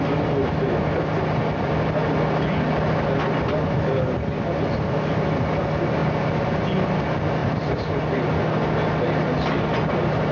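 Ship's generator running with a steady mechanical drone and a constant low hum.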